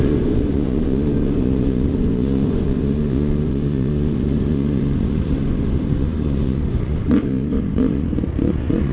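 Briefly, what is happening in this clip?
Dirt bike engine under way on a gravel road, its pitch repeatedly climbing under throttle and dropping back as the rider shifts and eases off.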